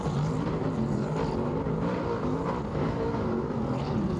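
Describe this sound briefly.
Racing stock car engine revving hard as the car spins doughnuts, its pitch rising and falling over and over.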